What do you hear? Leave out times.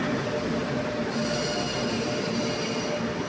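Alstom-Bombardier Serie 5 (MR-15) metro train pulling away into the tunnel, running with a steady rumble and hum.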